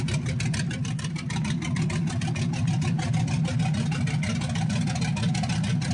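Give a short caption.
1972 Chevy Nova's 350 small-block V8 running loudly with a rapid, even exhaust pulse.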